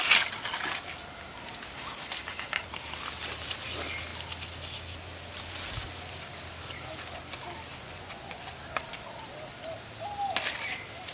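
Fresh leaves being plucked from a shrub by hand, with a few sharp snaps of leaf stalks and a soft rustle of foliage. Birds chirp faintly in the background.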